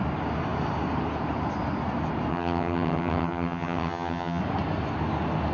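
Steady, even noise of distant freeway traffic.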